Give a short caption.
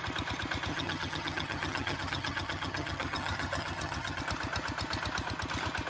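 Small single-cylinder diesel engine of a two-wheel tractor running steadily while under way, a fast even beat of firing strokes.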